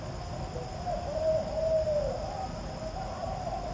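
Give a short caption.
A distant train horn sounding one long note whose pitch wavers up and down.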